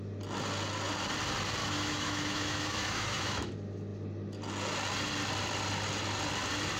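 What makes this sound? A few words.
sewing machine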